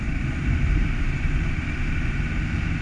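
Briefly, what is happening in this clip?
A car driving steadily along a snow-packed road, its engine and tyre noise running evenly throughout.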